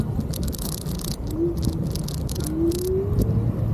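Handling noise from a camera moving over paving: a steady low rumble with irregular rattling. Two short rising tones come through, one about one and a half seconds in and a longer one near three seconds.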